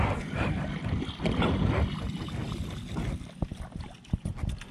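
A released snakehead splashing into the water at the side of a small wooden boat, followed by water sloshing and wind on the microphone. A few sharp light clicks come about three and a half to four and a half seconds in.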